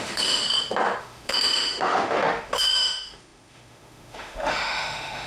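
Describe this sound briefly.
Empty glass beer bottles clinking against each other and clattering as they are gathered up and dropped into a trash can, with a few dull thunks.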